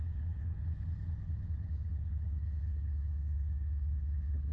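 Diesel freight locomotives working as the train pulls slowly through the yard: a steady low rumble with a faint steady high tone over it.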